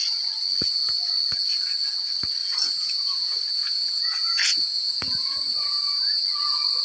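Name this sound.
insects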